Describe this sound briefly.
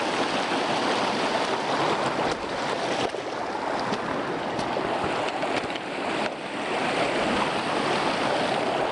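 Small mountain creek rushing and splashing over rocks, a steady loud rush of water.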